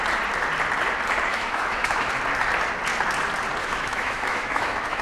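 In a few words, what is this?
audience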